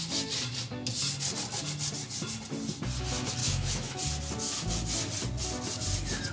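Hand sanding of a wooden computer tabletop with a sheet of sandpaper: quick back-and-forth scratchy strokes, several a second, getting louder about a second in, as the surface is sanded down ahead of varnishing.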